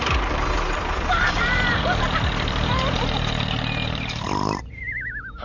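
A tractor engine running steadily, with a few short squeaky voice-like chirps over it. The engine cuts off about four and a half seconds in, and a falling, warbling whistle follows.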